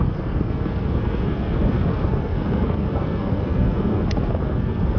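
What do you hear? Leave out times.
Wind buffeting the camera's own microphone while riding a bicycle: a loud, steady rumble of wind noise.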